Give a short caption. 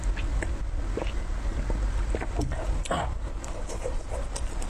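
Close-miked chewing and wet mouth clicks of someone eating soft steamed buns, with a steady low rumble underneath.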